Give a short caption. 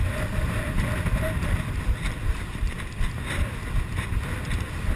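Wind buffeting the microphone of a chest-mounted GoPro on a bicycle ridden fast: a steady rush with a heavy, fluttering low rumble.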